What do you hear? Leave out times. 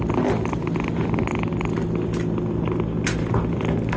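A young bottle-fed kitten purring close by, a steady unbroken rumble. Scattered light clicks and taps come from kittens batting at a plastic ball-track toy.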